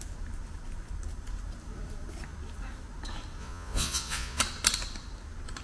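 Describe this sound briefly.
Handling noises from tying a cotton bandage around an airway-training manikin and handling plastic airway equipment: light rustling.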